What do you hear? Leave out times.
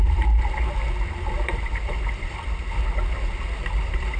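Wind and water noise aboard a sailing yacht under way: a heavy, gusting rumble of wind on the microphone over the rush of water along the hull.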